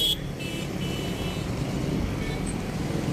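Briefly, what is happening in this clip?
Urban street traffic heard from a moving vehicle: engines running and road noise.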